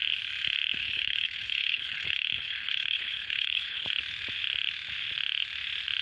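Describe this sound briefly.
A tiny frog, no bigger than a little fingertip and patterned like a narrow-mouthed frog (locally called 'khit kha kham'), calling at night.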